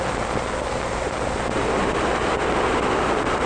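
Steady rushing hiss on an old 16mm film soundtrack, with scattered crackles and pops and a low hum beneath.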